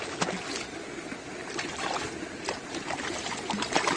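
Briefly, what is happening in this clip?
Hooked trout splashing and thrashing at the surface close to the bank as it is played in, in irregular bursts of splashes over a steady watery hiss.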